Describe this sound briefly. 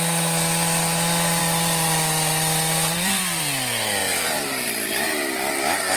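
Stihl two-stroke chainsaw at full throttle cutting through seasoned oak logs.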